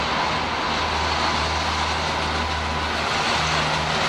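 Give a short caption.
Jet engines of a McDonnell Douglas MD-11 freighter running at taxi power: a steady hum and whine over a broad rush.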